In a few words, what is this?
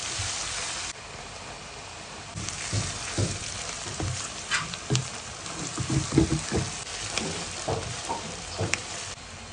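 frying food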